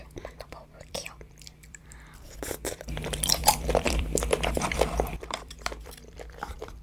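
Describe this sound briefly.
Close-miked chewing and mouth sounds of a child eating tteokbokki, chewy rice cakes in spicy sauce, with many small irregular clicks and smacks. A low steady hum sits underneath.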